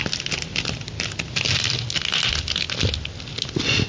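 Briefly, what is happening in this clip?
Plastic postal mailer bag being crumpled and torn open by hand: irregular crinkling with scattered sharp crackles.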